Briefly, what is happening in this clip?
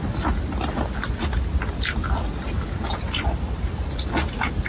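A person chewing a mouthful of braised shiitake mushroom: faint, irregular wet mouth clicks and smacks.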